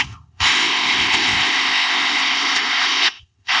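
Softy SBS-10 Bluetooth speaker in FM radio mode playing untuned static, a steady hiss that cuts out briefly twice, about a third of a second in and again near the end. No station is tuned in, so only static plays.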